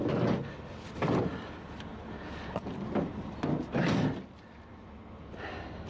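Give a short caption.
Heavy steel wire rope dragged over the side of a pickup bed and dropped onto steel landing mats.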